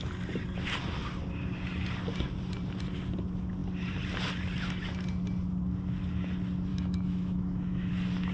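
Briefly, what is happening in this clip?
Spinning reel being cranked to retrieve a lure, its gears whirring in uneven spells, over a steady low hum.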